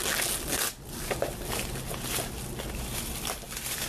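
Plastic crinkling and crackling as a DVD case is handled and opened, busiest in the first second, with a single sharp click about one and a half seconds in and a few smaller clicks later.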